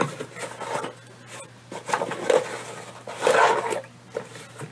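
Rustling and scraping of cardboard packing as items are dug out of a cardboard mailing box by hand, in short irregular bouts, with two louder scrapes about two and three and a half seconds in.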